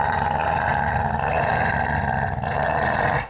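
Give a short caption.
Pet dog growling in one long, continuous, raspy grumble, likened to a Tasmanian devil.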